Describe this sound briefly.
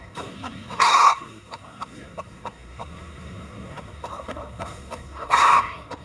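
Brahma chickens clucking.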